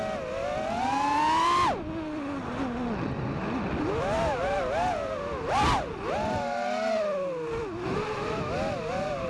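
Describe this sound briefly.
FPV quadcopter's motors and propellers whining, heard from the onboard camera.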